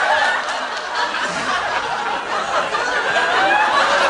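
Studio audience laughing, a steady wave of laughter from many people at once.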